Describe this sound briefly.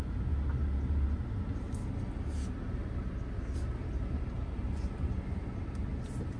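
A steady low rumble with a few faint ticks above it.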